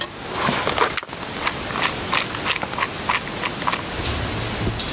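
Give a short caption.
Camp cookware clinking.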